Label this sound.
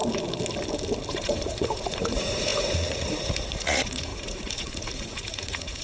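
diver bubbles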